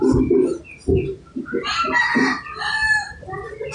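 A few light clicks of thin wire being twisted onto a bolt terminal. About one and a half seconds in comes a faint, drawn-out bird call lasting about a second and a half.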